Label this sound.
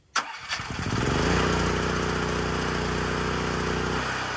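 generator engine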